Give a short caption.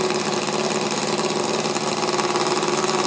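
1961 Honda RC143 125cc four-stroke twin-cylinder racing engine running steadily at idle while being warmed up, its exhaust note holding one even pitch.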